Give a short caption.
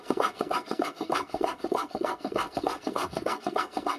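A beekeeper's smoker bellows pumped fast as a blower, puffing air into red-hot charcoal inside a hollowed log.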